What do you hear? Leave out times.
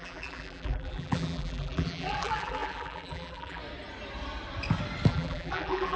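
Volleyball rally in a large hall: the ball is struck again and again, each hit a sharp smack that echoes, while players shout calls to one another.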